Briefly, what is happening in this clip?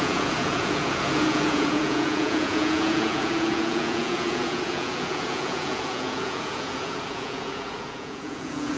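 Alstom metro trains on Santiago Metro Line 2 moving through a station.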